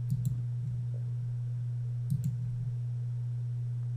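Computer mouse clicks: a quick double click about a third of a second in and another about two seconds later, over a steady low electrical hum.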